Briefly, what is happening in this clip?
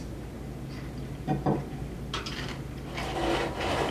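Crunching of raw celery being bitten and chewed, mixed with scattered clicks from a computer keyboard and mouse.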